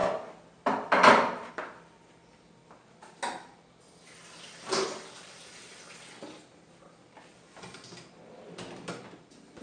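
Dishes, pots and cutlery clattering and clinking as they are handled at a kitchen sink: a few separate knocks, the loudest about a second in.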